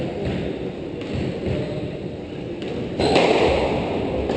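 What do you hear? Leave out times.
Squash ball being struck and hitting the court walls with dull thuds.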